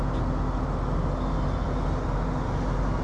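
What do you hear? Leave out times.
Heavy truck diesel engine idling steadily, a constant low rumble.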